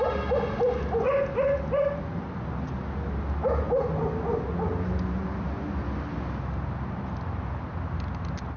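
A series of short, pitched yelping animal calls, about six in quick succession and then three more a little later, over a steady low rumble. The sound cuts off suddenly near the end.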